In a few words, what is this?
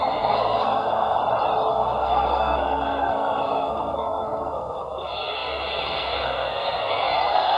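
ambience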